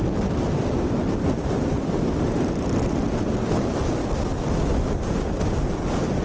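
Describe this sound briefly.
Steady rumble of wind buffeting the microphone, mixed with engine and tyre noise, from riding along a road in the open air.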